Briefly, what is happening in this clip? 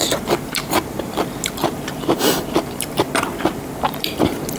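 Close-up mouth sounds of a person chewing raw blue swimmer crab meat: wet smacks and many small clicks.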